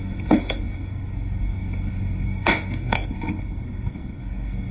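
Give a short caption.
A small flat screwdriver prying a power switch out of a children's electric ride-on motorcycle's plastic body: light scraping and several sharp plastic clicks.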